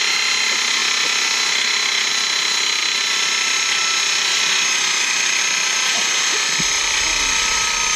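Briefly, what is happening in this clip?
Angle grinder with a cutoff wheel cutting through a car's steel coil spring, shortening it to lower the car.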